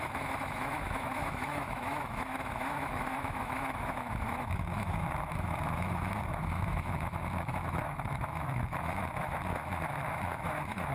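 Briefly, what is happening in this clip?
Race boat engine running flat out at racing speed, mixed with the rush of spray and wind at the stern.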